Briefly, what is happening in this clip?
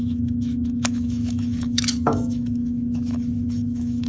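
Green craft foam being handled: soft clicks and rustles as cut shapes are pushed out of the foam sheet and set down on the table, with a few brief squeaky scrapes of foam, three of them louder than the rest. A steady low hum runs underneath.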